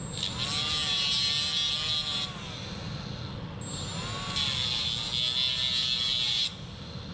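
A cordless die grinder with a thin cutoff wheel runs at high speed in two bursts of about two to three seconds each, whining as the wheel eats into plastic to widen a slot.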